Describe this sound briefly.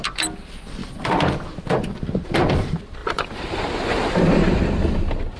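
A run of sharp clunks, knocks and thuds as gear is handled at the back of a pickup and a HyperFlame two-burner camp stove in a red plastic case is set out and opened.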